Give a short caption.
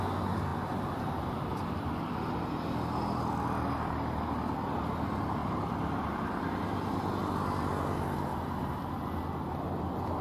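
Busy city road traffic: a steady wash of passing vehicles' engines and tyres.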